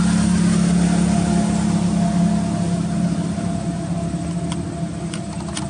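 A low, steady engine hum that slowly fades away, with a few faint sharp clicks about four and a half to five and a half seconds in.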